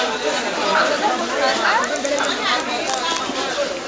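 Many people talking at once with no single voice standing out: the chatter of a busy market crowd of shoppers and vendors.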